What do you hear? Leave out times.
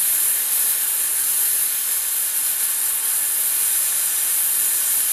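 Oxy-fuel cutting torch on a Mathey Dearman Mini Jolli pipe beveler hissing steadily as it cuts through a steel pipe.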